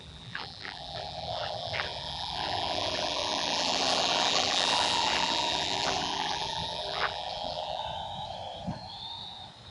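Small quadcopter drone's rotor noise swelling as it flies close past, loudest about halfway through, then fading as it moves off.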